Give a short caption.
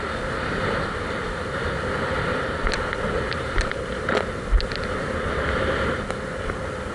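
A small boat running through choppy sea: a steady muffled rush of water and wind, with a few sharp knocks and splashes as the hull meets waves.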